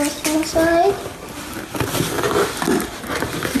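A young child's voice briefly at the start, then scratching and tearing at a cardboard box's packing tape and flap, with a few sharp clicks, the loudest a little before three seconds in.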